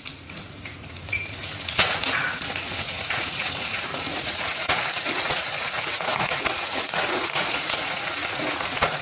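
Curry leaves hitting hot coconut oil with coconut pieces and dried red chillies. A light sizzle with a few clicks gives way, about two seconds in, to loud, steady sizzling and crackling, with a wooden spatula stirring through it.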